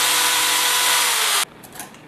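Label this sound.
electric drill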